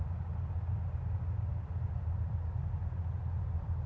Veerweg, Bronkhorst, Netherlands - Kunstgemaal Boot.
Ramblers, boat, distant traffic
Zoom H1.